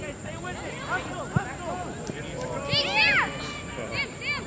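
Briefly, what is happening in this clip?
Distant shouts and calls of youth soccer players and spectators across an open field, faint through most of it.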